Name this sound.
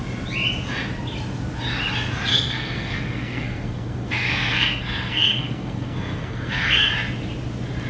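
tamarin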